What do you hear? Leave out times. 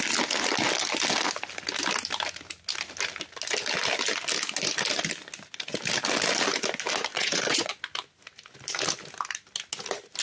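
Cheetos Puffs and Cheetos Crunchy snack bags crinkling as hands press, rub and turn them over, in irregular bursts with short quiet gaps.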